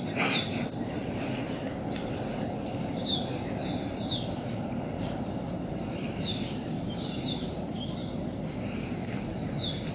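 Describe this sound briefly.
Insects trilling in a steady high chorus.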